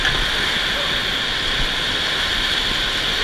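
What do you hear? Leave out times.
Steady rushing of whitewater rapids.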